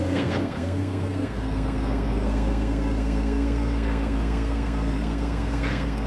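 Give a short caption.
Diesel engines of a New Holland wheel loader and a Case 2290 tractor running steadily while the loader dumps forage into a vertical feed mixer wagon.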